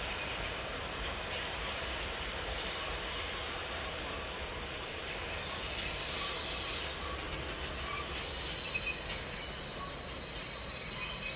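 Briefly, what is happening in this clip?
A slow freight train of tank wagons rolling past, its wheels clicking rhythmically over rail joints.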